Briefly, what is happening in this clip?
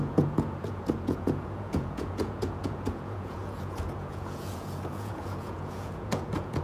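Hands tapping and handling a cardboard box.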